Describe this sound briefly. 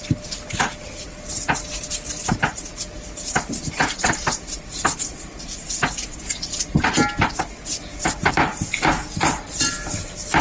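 Raw chicken pieces being handled and turned over on a wooden cutting board.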